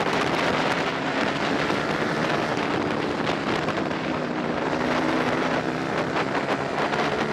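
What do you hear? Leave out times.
Onboard sound of a 125 cc four-stroke racing motorcycle engine at race pace.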